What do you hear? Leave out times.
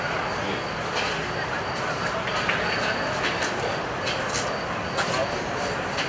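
Distant voices of football players calling across an open pitch.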